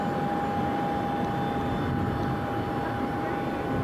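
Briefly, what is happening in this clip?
Steady jet aircraft noise on an airport apron: a low rumble with one steady high-pitched whine over it, and a couple of faint clicks.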